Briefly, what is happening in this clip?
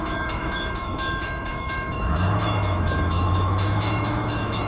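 Grade-crossing warning bell ringing in fast, even strokes while the signal lights flash, over the fading noise of the departing Union Pacific coal train.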